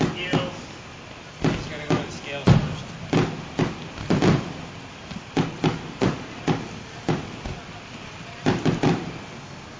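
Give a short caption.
Aerial fireworks going off: a long run of sharp bangs and thuds at irregular spacing, some in quick clusters.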